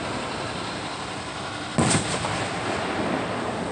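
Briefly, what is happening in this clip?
Aerial firework shells bursting at a distance.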